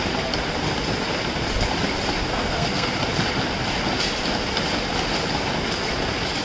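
Steady rain: a dense, even hiss with faint scattered taps of drops.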